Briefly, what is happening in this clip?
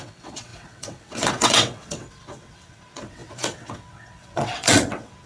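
Toyota HiAce sliding door's latch mechanism being worked by hand: a few separate clicks and clunks.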